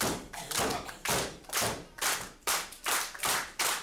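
A fast, steady run of loud thuds and slaps in the wrestling ring, about three a second, each one ringing briefly in the hall.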